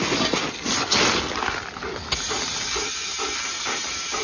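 Compressed air hissing from a portable air tank's chuck into the flat front tire of a John Deere 111 lawn tractor as it is inflated, preceded by a couple of seconds of rustling and handling noise.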